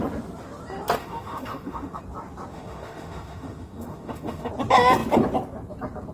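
Free-range chickens clucking, with a sharp click about a second in and one louder, wavering bird call about five seconds in.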